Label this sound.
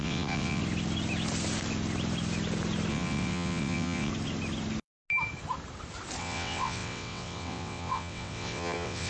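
hum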